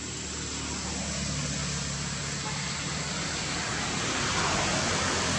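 A motor vehicle passing, its engine hum and road noise swelling to a peak about four and a half seconds in and then easing off.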